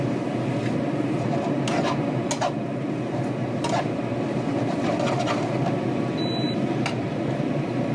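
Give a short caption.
A spatula stirring vegetables in a frying pan: irregular scrapes and sharp taps against the pan over a steady background noise.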